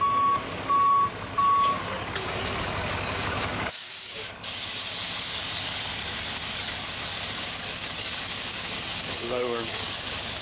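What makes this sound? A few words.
backup alarm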